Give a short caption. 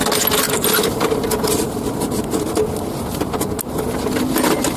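Irregular metallic clinks, clacks and rattles of a folding metal fishing platform being unfolded and its legs set and adjusted.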